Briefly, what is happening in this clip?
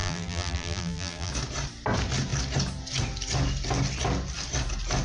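Greens and tomato being crushed and ground in an earthenware grinding bowl: a quick, uneven run of knocks and scrapes against the clay.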